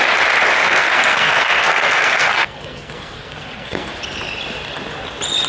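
Spectators applauding, cut off abruptly under two and a half seconds in. Quieter hall ambience follows, with a single sharp knock about three and a half seconds in.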